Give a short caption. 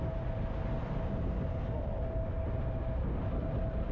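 CFMoto 250NK single-cylinder motorcycle being ridden at a steady speed: a steady engine note under heavy wind and road noise.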